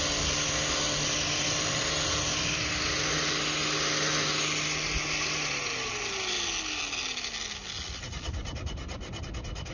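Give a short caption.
Electric power sander running steadily as it sands hardwood, its motor hum wavering slightly under the grinding of the abrasive.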